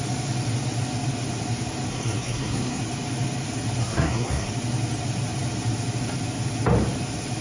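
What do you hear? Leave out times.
Tofu frying in a pot, with utensils clinking and knocking against the pan now and then, one clink ringing briefly.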